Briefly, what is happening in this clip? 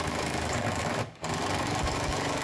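DeWalt 18V cordless impact driver hammering at a stubborn, rusty 10 mm underbody bolt in long runs with four brief pauses. The bolt is slow to come loose, and the driver's battery is running low.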